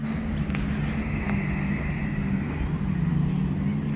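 A small boat's motor running steadily, a low, even hum with a slight waver in pitch.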